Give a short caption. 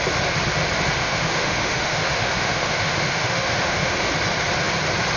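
Small waterfall splashing over rocks onto a shallow stream bed: a steady, even rush of water.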